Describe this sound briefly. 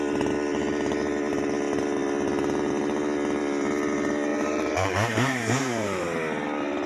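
Two-stroke chainsaw idling.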